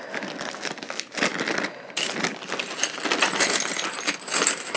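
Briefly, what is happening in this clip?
Toy play coins clinking and a clear plastic packaging bag crinkling and rustling as it is handled and torn open, a busy run of small clicks and rustles.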